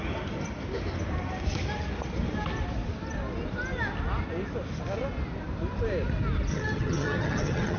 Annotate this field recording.
teenagers and children play soccer while vehicles drive through the area